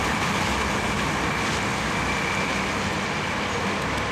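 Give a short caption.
Town street traffic on wet roads: buses and cars passing and pulling away, with engine noise and a steady hiss of tyres on the wet surface.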